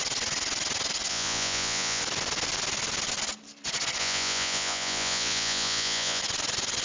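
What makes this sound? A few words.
hand sanding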